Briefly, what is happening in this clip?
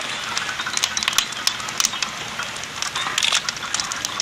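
Fire burning a grand piano, crackling with many irregular sharp snaps and pops over a steady hiss of flames.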